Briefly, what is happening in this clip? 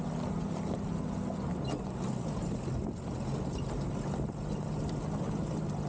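M151 military jeep's four-cylinder engine running steadily under load on a rocky trail climb.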